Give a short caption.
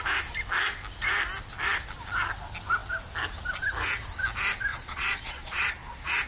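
Ducks kept as live hunting decoys quacking loudly and repeatedly, in runs of short calls.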